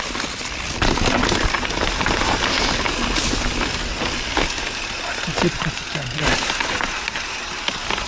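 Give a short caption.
Mountain bike ridden down a forest trail: tyres running over dirt and roots, with the bike rattling and frequent sharp knocks over bumps.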